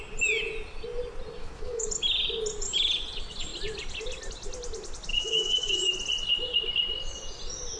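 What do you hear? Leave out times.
Small songbirds chirping and calling.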